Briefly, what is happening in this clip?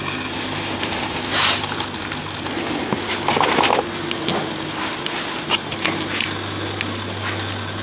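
Irregular short rustles, scrapes and clicks, about a dozen spread unevenly, over a faint steady low hum.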